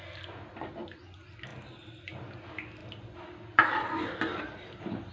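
A metal ladle stirring thick dal in a metal pan: wet sloshing with light scrapes and clicks, and one louder clatter about three and a half seconds in.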